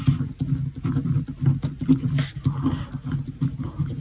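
Pen writing on a paper worksheet: faint, irregular scratches and light taps of the pen strokes.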